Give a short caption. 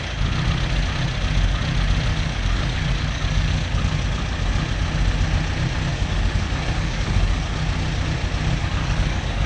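Vintage MG's twin-carburettor engine idling steadily at about 1,000 rpm.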